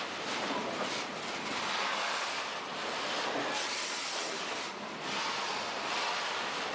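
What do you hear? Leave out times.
Loaded freight train of covered hopper wagons rolling past at close range: the steady noise of steel wheels running over the rails, with the wagons rattling.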